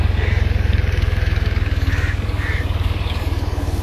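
Tractor engine running steadily with a low, fast-pulsing rumble. Two pairs of short bird calls sound over it, one pair near the start and another a little past one and a half seconds in.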